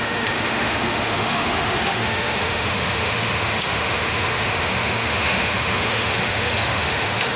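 A few sharp metal clinks of a spanner working bolts on a Piaggio Ape diesel engine, the loudest about three and a half seconds in, over a steady background hiss.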